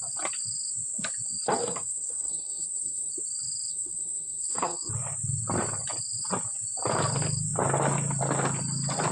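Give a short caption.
Tropical insects buzzing steadily at a high pitch.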